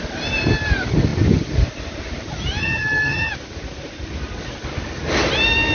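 Tabby kitten meowing three times, thin high-pitched calls about two to three seconds apart. Some low thumping and rustling between the first two meows.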